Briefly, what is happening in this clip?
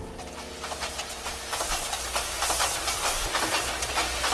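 Train on the rails: a hiss that builds steadily, full of irregular clacks and rattles of wheels over the track.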